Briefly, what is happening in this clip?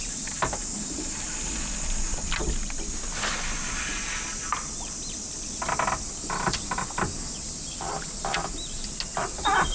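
Outdoor ambience on still water: a steady high insect drone.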